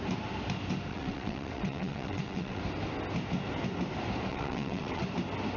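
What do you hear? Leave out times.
A Toei 5500-series electric train pulls into the platform and brakes.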